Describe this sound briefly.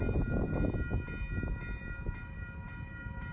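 Level-crossing warning bell ringing in a quick, even, repeating pattern throughout, over the low rumble of an ION light rail vehicle (Bombardier Flexity Freedom) rolling past on the tracks.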